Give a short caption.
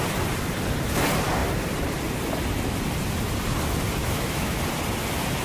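Thunderstorm: heavy rain hissing steadily, broken by several claps of thunder.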